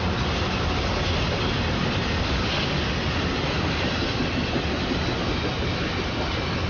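Double-stack intermodal container train's well cars rolling past, a steady low rumble of steel wheels on the rails.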